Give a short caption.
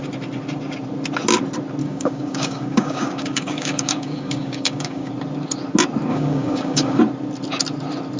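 Hands working on a plastic telescope-kit tube and its small screws and parts: scattered clicks, taps and light rattles, over a faint steady hum.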